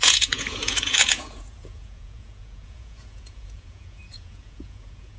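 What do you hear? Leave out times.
Hands handling small nail-art pieces and their packaging close to the microphone.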